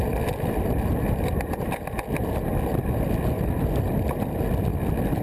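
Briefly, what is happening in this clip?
Wind buffeting the microphone of a camera mounted on a moving road bicycle: a loud, steady low rumble with no breaks.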